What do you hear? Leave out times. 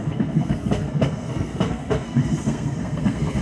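Trains running past on the tracks below, the limited express Midori among them: a steady rumble of wheels on rail with rapid clickety-clack over the joints and points.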